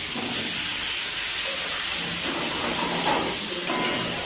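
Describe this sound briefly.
Sauce sizzling in a hot frying pan with a steady hiss, while a metal ladle stirs and scrapes around the pan.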